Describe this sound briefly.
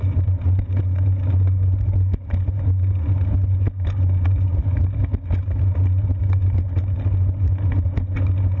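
Riding noise of a bicycle picked up by a seat-post-mounted GoPro Hero 2: a loud, steady low rumble from the tyres rolling and the frame vibrating, with many small knocks and rattles as it rides over the pavement.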